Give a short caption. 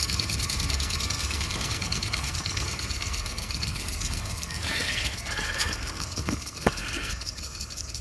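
Mamod model steam traction engine running under steam, its small oscillating cylinder chuffing in a fast, even beat with a hiss of steam. It grows slowly fainter as the engine drives away.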